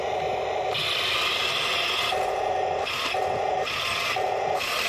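Remote-control Tiger I model tank driving on wet grass: its electric drive motors and gearboxes run with a rubbing, ratcheting grind from the tracks. The sound switches back and forth between a lower and a higher tone several times. The owner thinks the tank needs adjusting.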